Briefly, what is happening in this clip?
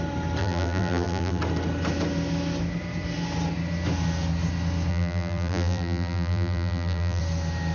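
GMC C8500 truck's diesel engine running steadily under power take-off load, driving the hydraulics of a Terex Commander 4045 digger derrick while the boom is raised and extended. Over the low engine hum sits a hydraulic whine whose tones shift slightly in pitch as the levers are worked.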